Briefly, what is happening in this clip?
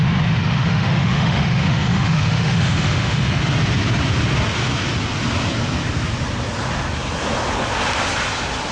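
Airbus A350-900 airliner's Rolls-Royce Trent XWB jet engines during the landing rollout. A steady low rumble comes first.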